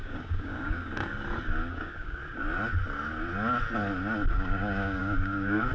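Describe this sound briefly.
KTM 125 EXC two-stroke enduro engine revving up and down over and over as the bike is ridden hard over rough ground, with knocks from the bumps.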